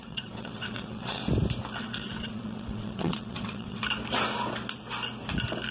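Goldfish crackers being broken into small pieces by hand on a small plastic plate: faint scattered crunches and clicks, with a few soft bumps against the plate.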